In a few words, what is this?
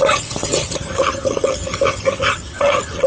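dog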